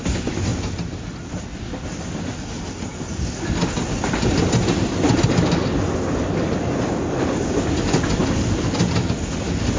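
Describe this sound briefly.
Jaffar Express passenger train running along the track, heard from inside a coach: a continuous rumble of the wheels with repeated clicks as they pass over rail joints.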